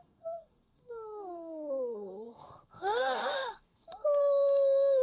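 Toddler whining and crying in upset protest: a falling whine, a short wavering sob, then a long, very loud high-pitched wail from a little past halfway.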